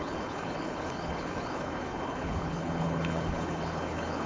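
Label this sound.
steam train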